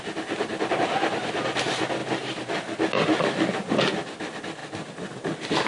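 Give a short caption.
Wax crayon rubbing and scratching across paper as an area is coloured in, with a few sharp taps standing out.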